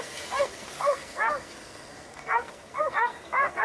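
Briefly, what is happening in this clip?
Hunting dogs barking in quick runs of short, high yelps, about a dozen in all.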